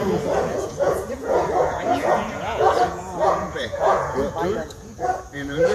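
Seven-month-old Airedale Terrier making a run of short, pitched cries and barks while gripping and tugging in bite work with a decoy.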